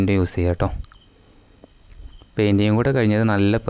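A man speaking in Malayalam, broken by a pause of about one and a half seconds in which only a faint, high, steady tone is heard.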